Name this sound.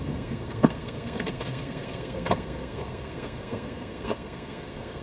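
paintbrush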